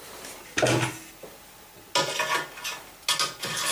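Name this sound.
hands handling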